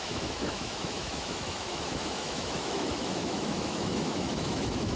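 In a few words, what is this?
thunderstorm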